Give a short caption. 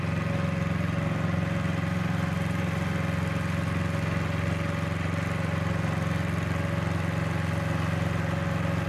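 Yanmar YM2700 small tractor's diesel engine running steadily at low speed while it tows a loaded trailer.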